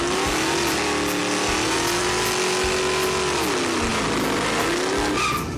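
Pickup truck engine held at high revs during a burnout, over the hiss of its spinning rear tyres. The engine dips briefly a little past halfway and climbs again before cutting off near the end.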